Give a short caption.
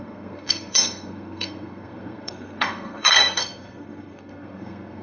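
Kitchenware clinking: a handful of sharp, ringing clinks and knocks.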